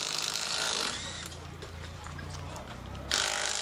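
Impact wrench on a rally car's wheel nuts during a wheel change: two loud bursts of hammering, about a second each, one at the start and one about three seconds later.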